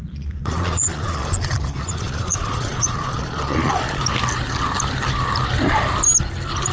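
Spinning reel being cranked to retrieve line, a steady wavering whir, with faint high chirps now and then.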